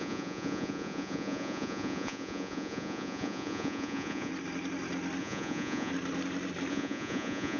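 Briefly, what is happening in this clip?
Portable fire pump's petrol engine running steadily at one even speed, a constant pitched hum.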